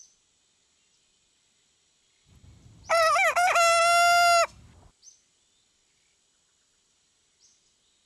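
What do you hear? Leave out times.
Roosters crowing.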